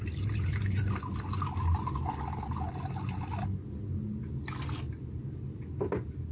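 Vinegar poured from a bottle into a glass measuring jug, a steady trickle for about four seconds, then tipped from the jug into a stainless steel saucepan. Two short, sharp, loud taps come near the end.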